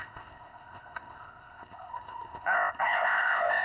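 A rooster crowing once, loudly, from a little before three seconds in, lasting just over a second with a short break near its start. Softer hen clucking comes before it.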